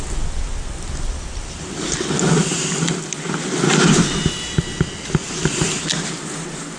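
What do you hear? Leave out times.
Wind buffeting the microphone.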